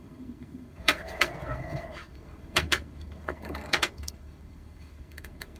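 Metal parts of a bolt cutter clinking and knocking together as its jaws and cast arms are handled in a vise: a few sharp clinks in pairs, the first ones ringing briefly, then some light ticks near the end.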